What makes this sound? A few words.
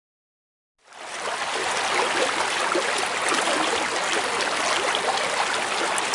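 background noise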